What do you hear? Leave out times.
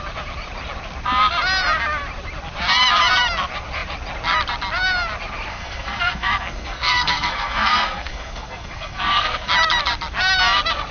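A large flock of geese honking.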